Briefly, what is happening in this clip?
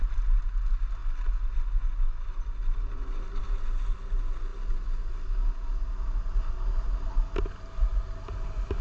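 Wind buffeting the microphone of a camera carried by a moving skier, a steady low rumble, with the hiss of skis sliding over groomed snow.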